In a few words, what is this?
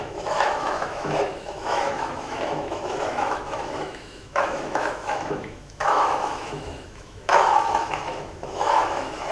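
spoon stirring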